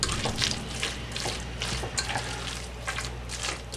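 Spoon stirring shredded chicken salad dressed with mayonnaise in a stainless steel bowl: repeated wet squelching strokes, about two or three a second.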